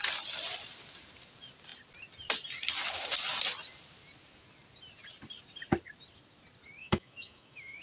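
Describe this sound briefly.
A man working in the branches of a small tree.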